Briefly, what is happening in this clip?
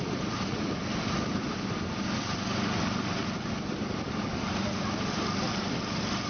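Vintage combine harvesters running steadily as they work, their engines and threshing machinery giving a constant mechanical clatter and hum.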